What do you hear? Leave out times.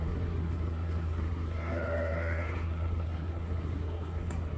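Steady low drone of a tractor running a New Holland 352 grinder-mixer as creep feed is put out.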